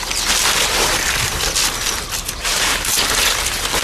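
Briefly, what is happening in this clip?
Rustling and crunching of dry pineapple leaves and shade netting as pineapples are harvested by hand with a knife.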